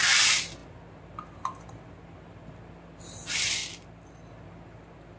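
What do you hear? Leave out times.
Dry lentils (split dals and whole moong beans) poured into a large bowl in three separate pours.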